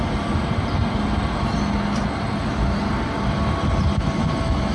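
Two distant 81 class diesel-electric locomotives, EMD two-stroke V12s, approaching with a freight train: a steady, distant engine drone.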